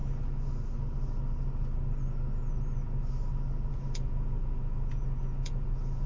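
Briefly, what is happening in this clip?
Steady low hum of the Audi S3's turbocharged four-cylinder idling, heard from inside the cabin. Many light clicks from fingers tapping the touchscreen and buttons run over it.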